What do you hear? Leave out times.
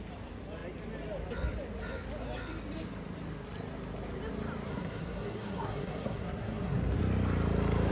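A motorcycle riding through deep floodwater close by.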